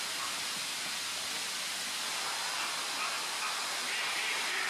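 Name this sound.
ambient noise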